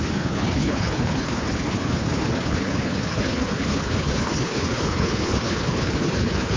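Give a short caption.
Swollen, fast-flowing river rushing over rocks, a steady rush of water.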